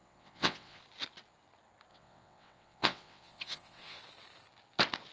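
A homemade pipe hole-cutter with a saw-toothed rim punching through taut plastic mulch film, three sharp pops about two seconds apart, each followed by a softer click.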